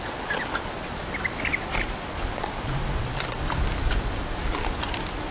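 Feral hog eating feed under a game feeder: faint, irregular crunching clicks, with a few faint high chirps about one and a half seconds in.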